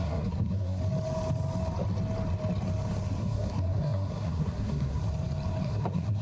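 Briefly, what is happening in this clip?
Boat's outboard motor running steadily: a constant low rumble with a steady whine over it, with scattered brief clicks and knocks.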